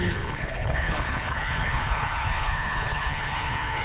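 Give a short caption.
IAME KA100 100cc two-stroke kart engine at racing speed, its pitch climbing steadily on each straight and dropping sharply off throttle under braking for the corners, several times over.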